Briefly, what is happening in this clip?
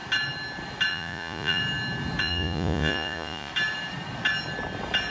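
New Jersey Transit passenger train with an ALP-46 electric locomotive running through the station.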